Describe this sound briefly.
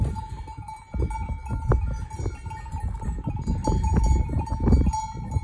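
Bells on a grazing flock of sheep clanking and ringing irregularly, in clusters of strikes. A strong, uneven rumble of wind buffets the microphone.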